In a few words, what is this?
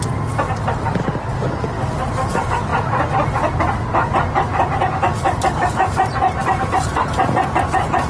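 rooster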